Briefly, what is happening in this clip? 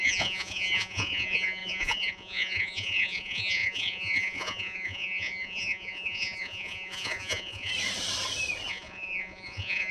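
A group of newly hatched peachicks peeping continuously, many short, high, downward-sliding chirps overlapping.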